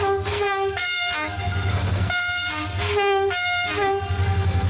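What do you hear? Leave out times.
CFR Class 65 diesel locomotive approaching with its engine running, a steady low hum that grows louder under a faint high whine rising in pitch.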